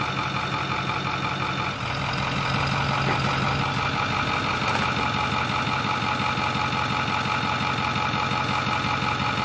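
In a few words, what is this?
truck engine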